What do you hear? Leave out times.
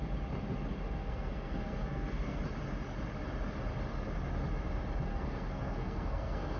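ScotRail class 158 diesel multiple unit running, its diesel engines growing steadily louder as it draws closer.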